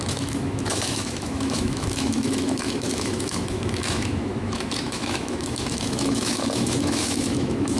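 Thin clear plastic packaging bag crinkling irregularly as a clear plastic curved dart magazine is handled and slid out of it.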